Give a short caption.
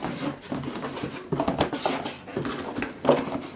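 Cardboard box being opened by hand: its flaps and handle scraping, rustling and knocking in irregular sharp bursts.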